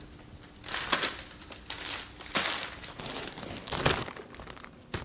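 Clear plastic food bags crinkling and rustling in a few irregular bursts as they are handled and scallions are pushed into them.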